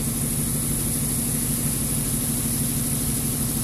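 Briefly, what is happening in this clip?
Steady machine hum, a low even drone with a thin high hiss over it, unchanging throughout.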